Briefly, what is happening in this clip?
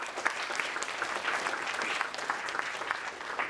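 Audience applauding.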